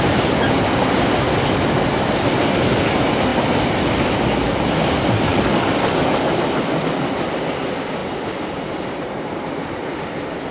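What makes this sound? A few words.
diesel train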